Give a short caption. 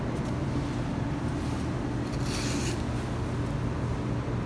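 Steady low hum of a running motor.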